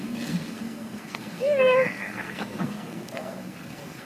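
A raccoon gives one short whining call, a rising cry held for about half a second, a little under two seconds in, among faint scuffling of raccoons foraging in the dirt.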